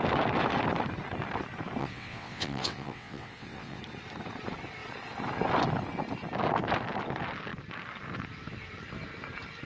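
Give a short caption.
Wind buffeting the microphone over the rolling noise of a knobby-tyred bicycle on a paved street.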